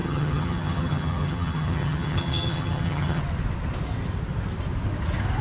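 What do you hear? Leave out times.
Street traffic noise: a steady low rumble of passing vehicles.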